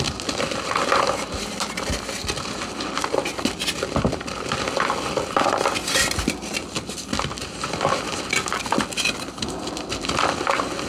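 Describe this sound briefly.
A block of reformed, dyed gym chalk being crushed and crumbled by hand: dry, irregular crunching and crackling, with crumbs and powder falling into a plastic basin.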